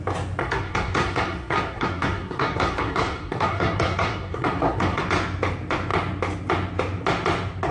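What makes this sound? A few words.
knife chopping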